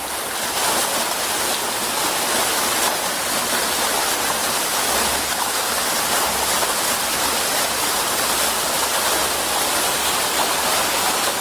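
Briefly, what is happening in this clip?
Small waterfall pouring down a rock face, a steady close-up rush of splashing water.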